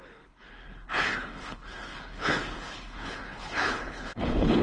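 A person breathing hard: several short, loud breaths about half a second to a second apart. Near the end a loud, steady rushing noise sets in.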